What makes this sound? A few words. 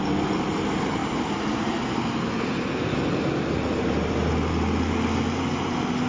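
fire truck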